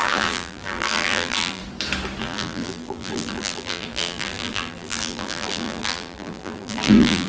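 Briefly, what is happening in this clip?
Paper pattern sheets being folded and pressed flat by hand on a cutting mat: irregular crinkling and rustling of paper with small taps, as a dart is folded closed in the pattern.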